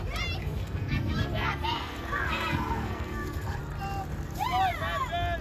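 Children shouting and calling out in high voices, several overlapping cries, over a steady low rumble.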